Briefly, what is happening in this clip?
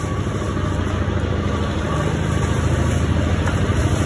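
A motor vehicle engine running close by, with a steady, even firing sound.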